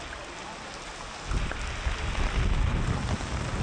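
Steady rain falling on a wet street. About a second in, a loud low rumble sets in and carries on under the rain.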